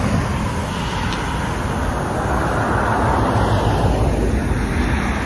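Wind rushing over a phone microphone with road traffic, swelling a little about three seconds in.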